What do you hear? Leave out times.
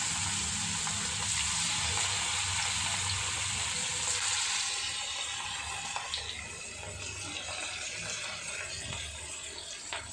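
Batter-coated cauliflower deep-frying in hot oil in a steel kadai.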